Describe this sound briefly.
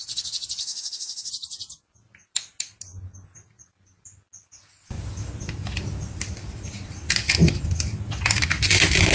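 Plastic toy food pieces handled on plastic plates: sharp plastic clacks and taps, with a few longer ripping sounds of velcro pulling apart as the toy burger is separated.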